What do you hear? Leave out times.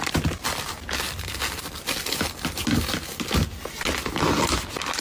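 Thin plastic packaging crinkling and tearing as items are unwrapped and handled, in irregular bursts, with occasional knocks of boxes and items being set down.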